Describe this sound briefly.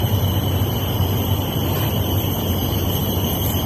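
Insects in a tropical swamp chirring continuously, a steady high-pitched drone of several held tones, over faint background hiss, with a couple of faint clicks.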